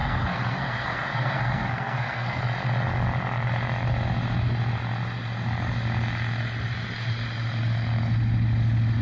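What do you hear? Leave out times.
Douglas C-47 Dakota's twin radial piston engines running loud as it rolls along the grass airfield with propellers turning.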